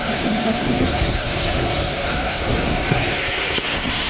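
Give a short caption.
High-pressure washer jet hissing steadily as it blasts water onto a car's rear bodywork and bumper.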